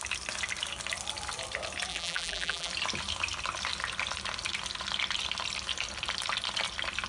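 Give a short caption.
Whole red snapper shallow-frying in hot oil in a pan: a dense crackling, spitting sizzle.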